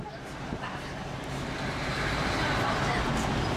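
A bus engine's steady low hum and road noise, heard from inside the bus cabin. A rush of noise swells through the second half as another vehicle draws close.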